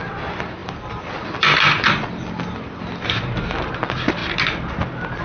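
Coloured pencil scratching on paper in short strokes: a quick cluster of three loud strokes a little under two seconds in, then a few fainter strokes and a light tap.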